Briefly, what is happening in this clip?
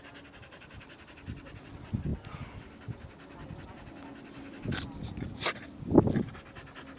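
A dog panting in short, quick breaths.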